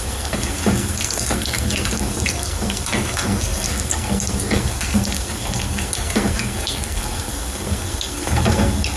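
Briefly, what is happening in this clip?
Donuts deep-frying in hot oil.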